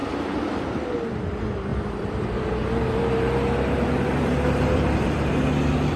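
Diesel semi-truck pulling a trailer, its engine working under load as it drives out and passes close by, getting louder toward a peak about four and a half seconds in, with a faint wavering whine over the engine.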